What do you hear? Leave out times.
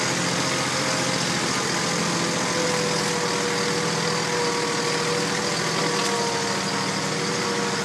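Farm tractor's diesel engine running steadily while the tractor drives along, its hum carrying a regular, even beat.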